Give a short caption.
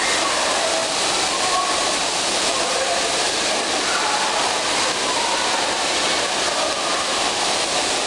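Steady, even hiss of ambient noise around a bumper-car rink, with faint voices underneath.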